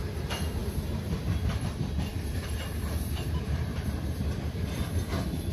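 Norfolk Southern freight train's cars rolling past close by: a steady low rumble of wheels on rail, with several sharp clacks scattered through it.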